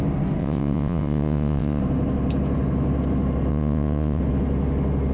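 Steady engine and road noise of a moving vehicle, heard from inside the cabin as a continuous low rumble with a steady hum.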